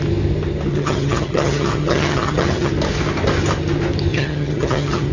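Hand trigger spray bottle squirting water at a bird in its wire cage: a quick run of short hissing sprays, about two a second, over a faint steady hum.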